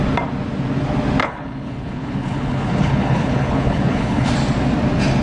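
Steady low rumble of restaurant background noise, with two sharp knocks of dishes against the table. The louder knock comes about one and a half seconds in.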